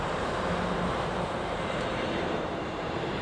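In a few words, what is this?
jet airliner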